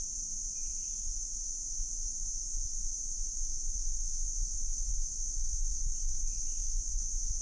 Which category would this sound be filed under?
Soundscapes > Nature